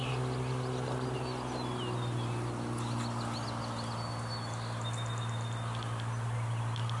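Small birds chirping and whistling over a steady low hum.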